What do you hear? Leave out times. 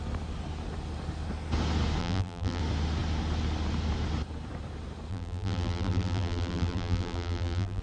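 Cabin noise of a single-engine, high-wing light aircraft in flight: the piston engine and propeller drone steadily and loudly. Over it, a broad rushing noise cuts in and out abruptly several times.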